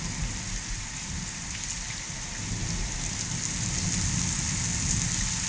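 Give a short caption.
Heavy rain pouring steadily in a strong thunderstorm.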